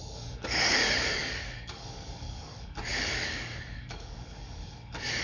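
Breathing through a US M40 gas mask: three airy breaths about two seconds apart, each starting sharply and fading. The wearer is sniffing to check whether the test spray's smell gets past the mask's filter and seal.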